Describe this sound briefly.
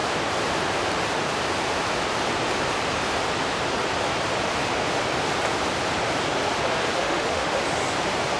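Steady rush of a fast-flowing river's current, an even hiss with no breaks.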